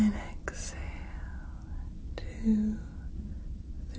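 Soft whispering, two short utterances about two and a half seconds apart, over a steady low starship engine-hum ambience.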